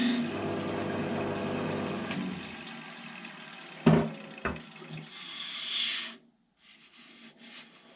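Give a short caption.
Wood lathe running with a sanding disc rasping against the spinning cherry-wood goblet, over the motor's steady hum.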